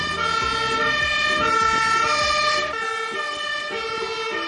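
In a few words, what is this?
fire engine siren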